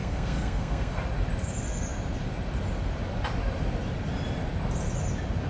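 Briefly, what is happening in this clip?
Loaded coal hopper cars rolling slowly across a steel railroad bridge: a steady rumble of wheels on rail, with brief high squeaks now and then.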